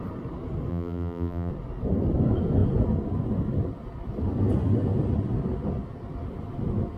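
Ride noise from a Zero 11X electric scooter moving at speed: a steady low noise of wind and tyres on the road, which swells louder twice for a second or two each time.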